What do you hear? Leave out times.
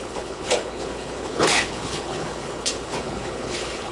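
An electric oven's door is opened.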